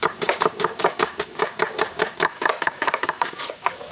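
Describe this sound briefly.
Hands mixing a large batch of quail meat in a wet curd, turmeric and salt marinade.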